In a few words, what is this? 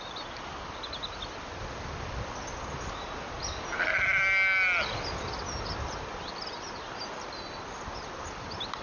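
sheep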